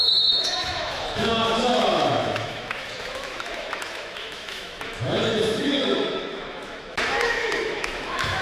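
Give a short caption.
Basketball game sound in a large gym: a ball bouncing on the court and short knocks from play, with indistinct voices of players and spectators throughout.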